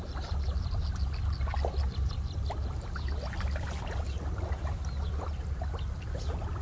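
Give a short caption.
Water trickling and splashing as a wet cast net is gathered up out of shallow pond water, with scattered small drips and sloshes over a steady low rumble.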